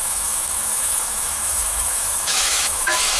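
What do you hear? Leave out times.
Sliced onions and curry leaves sizzling in hot oil in a stainless steel pot while being stirred with a wooden spatula, the hiss swelling and easing as they are turned.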